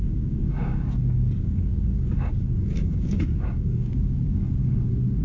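A steady low rumble runs throughout. Over it come scattered light clicks and knocks, and a short rustle about half a second in, as parts are handled at the workbench.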